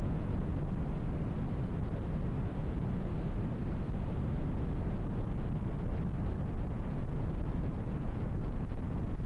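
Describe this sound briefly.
Steady wind rush over the microphone mixed with the low drone of a Yamaha TMAX 560 maxi-scooter riding at speed.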